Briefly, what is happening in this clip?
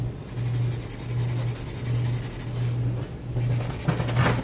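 Felt-tip marker scribbling back and forth on paper while colouring in, a soft rhythmic scratching.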